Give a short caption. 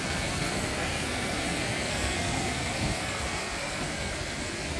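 Sea surf breaking on a beach, with wind buffeting the microphone as a steady rumble.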